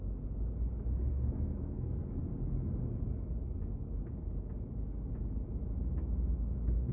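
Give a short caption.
Steady low rumble of a car driving along a city street.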